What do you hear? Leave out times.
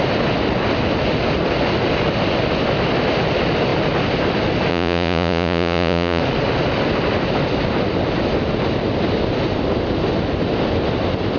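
2004 Mini Cooper S driving at speed, heard from a bonnet-mounted camera: a steady, loud rush of wind and car noise with no distinct engine note.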